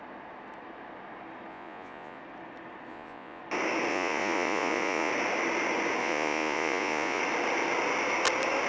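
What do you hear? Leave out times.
Jet airliner engines running with a steady, even noise and a faint low hum.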